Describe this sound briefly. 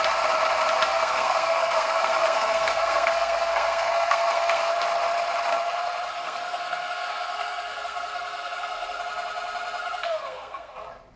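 Yang-Chia 480N electric coffee grinder's titanium-coated conical burrs grinding 20 g of beans: a steady, somewhat loud and odd-sounding whine over a gritty rasp.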